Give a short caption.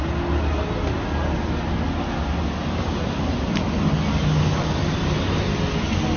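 Busy city road traffic: a steady mix of engine hum and road noise.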